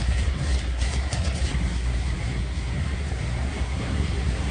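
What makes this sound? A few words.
car engine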